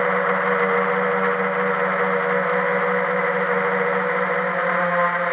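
Quadcopter's electric motors and propellers whirring steadily in flight, picked up by its onboard camera: a constant buzz with several steady tones that waver slightly in pitch.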